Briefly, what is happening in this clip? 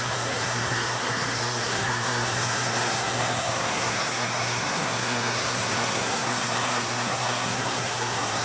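Steady whir of a fan blowing air through a foil dryer duct, with a constant low hum underneath.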